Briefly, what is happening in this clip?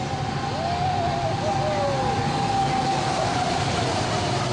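Swinging-arm amusement park thrill ride running, with a steady whine held throughout.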